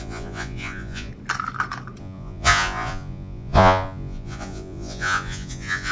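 Eggs being cracked open over a glass bowl: two sharp taps of shell, about two and a half seconds in and a louder one about three and a half seconds in, with small crackles and clicks of shell being pulled apart in between.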